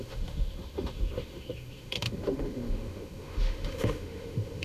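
Scattered knocks and clicks of hands handling gear on a bass boat's deck, around an open plastic tackle box, over a low rumble. Two sharper knocks stand out, about two seconds in and about four seconds in.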